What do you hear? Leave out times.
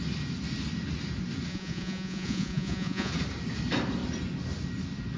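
Freight cars of a long mixed train rolling past on the rails.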